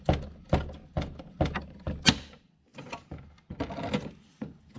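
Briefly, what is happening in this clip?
Knockout in a sheet-steel electrical box being punched and worked loose with pliers.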